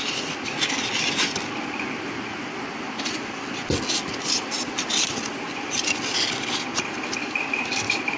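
Scratchy rustling and crackling of a polystyrene foam strip being pressed and rubbed along the inside of a cardboard box, with one sharp knock about three and a half seconds in.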